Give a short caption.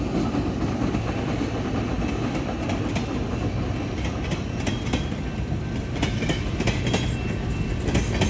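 Freight train rolling past: the two trailing SW1500 switcher locomotives go by.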